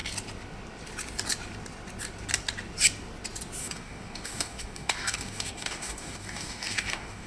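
Small cardboard box being opened and its contents unwrapped by hand: scattered sharp clicks and rustles of card and paper.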